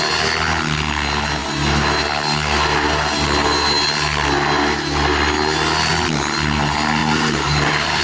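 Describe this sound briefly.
Radio-controlled helicopter in flight, its motor and rotors running with a high whine whose pitch rises and falls as it throws aerobatic manoeuvres.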